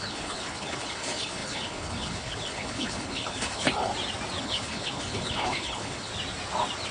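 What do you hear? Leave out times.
Chickens clucking and flapping their wings, with a few sharp knocks.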